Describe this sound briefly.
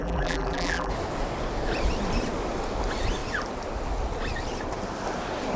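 Waves surging and breaking over jetty rocks, a steady rush of surf with wind buffeting the microphone.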